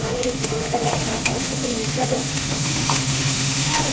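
Sliced onions and spices sizzling in hot oil in an aluminium pan while a metal spatula stirs and scrapes them, with a few sharp clicks of the spatula against the pan.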